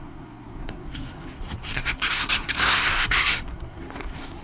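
Paper handling as a book page is turned: a few light clicks, then a dry rustle lasting about two seconds, loudest around three seconds in.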